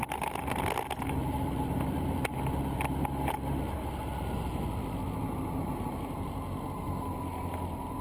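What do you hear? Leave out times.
Wind and road rumble picked up by a bicycle-mounted camera while riding a road bike along town streets.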